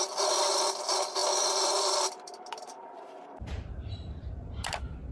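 Tap water running and splashing into a stainless-steel sink as hands splash the face, cutting off sharply about two seconds in. A low hum follows, with one sharp click about four and a half seconds in.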